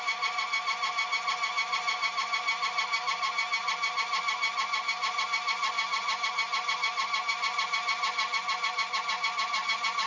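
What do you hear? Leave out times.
4-inch, 40-tooth side milling cutter slotting aluminum at 400 RPM on a Tormach PCNC 1100 mill.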